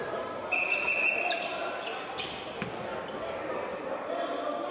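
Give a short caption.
Basketball bouncing on a hardwood gym floor during a game, with spectators' voices echoing in a large gymnasium.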